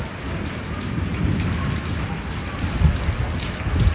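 Heavy rain falling steadily on a paved alley, with a few brief low rumbles about three and four seconds in.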